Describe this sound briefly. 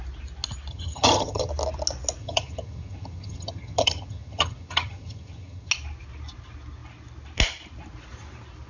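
Mechanical pocket watch ticking quickly and steadily.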